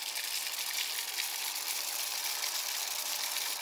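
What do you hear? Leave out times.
Homemade rice huller built from a bench grinder, running with paddy fed in: a steady, high hiss of grain rushing through and being husked.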